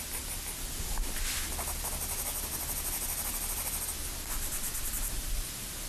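A 4B graphite pencil shading on heavy, textured sketch paper, a faint, rapid scratching of short strokes. It grows louder about a second in and again around four and a half to five and a half seconds in.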